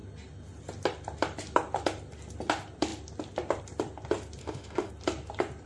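A metal spoon stirring thick lentil batter in a stainless steel bowl, clicking and scraping against the bowl about three times a second, starting about half a second in.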